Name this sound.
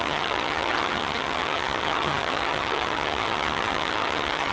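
stream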